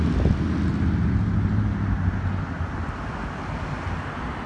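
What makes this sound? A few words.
engine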